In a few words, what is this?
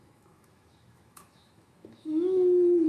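human hum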